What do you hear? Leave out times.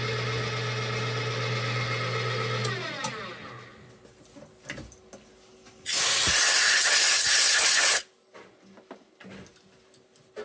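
Milling machine spindle running with a steady hum and whine while a small end mill cuts into an aluminium heat sink block.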